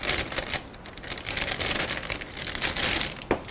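Packaging crinkling and rustling in uneven waves as a new phone case is handled and taken out, with a light click near the end.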